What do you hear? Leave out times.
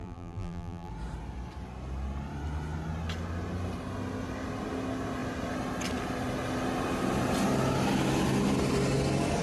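A van drives past on a wet road.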